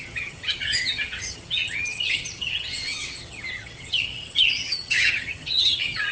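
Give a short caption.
Many small birds chirping and calling at once, a busy chorus of short, high chirps and trills.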